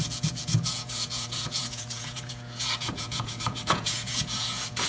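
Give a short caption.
400-grit sandpaper rubbed by hand over the freshly varnished wooden hull of a half model, in quick short strokes: a light scuff-sanding between coats of varnish.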